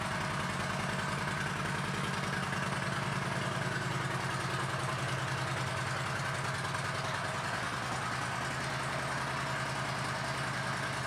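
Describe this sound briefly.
A few light clicks.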